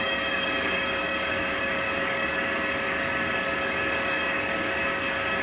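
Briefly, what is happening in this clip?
A steady mechanical hum and whine.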